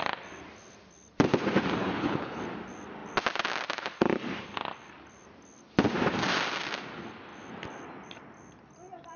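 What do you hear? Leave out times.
A 43-shot firework cake firing.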